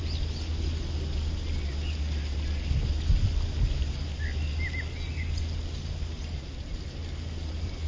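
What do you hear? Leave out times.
Low, steady wind rumble on the microphone, with scattered short bird chirps.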